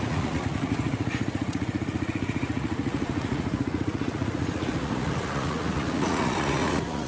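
A motor vehicle engine running close by with a rapid, even pulsing, over general street noise.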